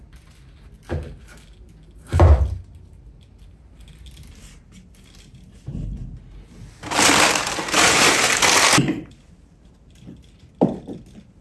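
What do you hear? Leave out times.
A brown paper bag rustling and crinkling as it is handled, in two long stretches, with a few sharp knocks of a plant pot set down on a hard surface.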